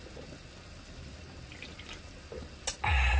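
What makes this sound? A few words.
beer can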